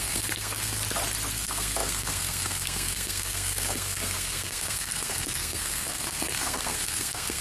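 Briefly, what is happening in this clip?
Steady rain.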